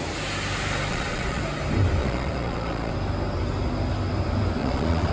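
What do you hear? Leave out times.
Stockholm metro trains pulling out of a station. First a modern C30 train accelerates away with a rising motor whine over its wheel rumble.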